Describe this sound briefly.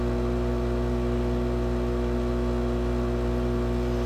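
Kendal 852D+ hot-air rework station running and blowing air, a steady, even hum with a whir.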